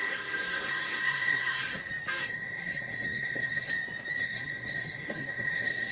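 A miniature steam locomotive's whistle blows for about two seconds near the start, followed by a brief second toot. Under it runs a steady high-pitched squeal, typical of the train's wheels grinding through the curves.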